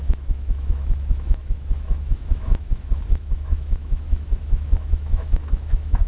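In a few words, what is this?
painting strokes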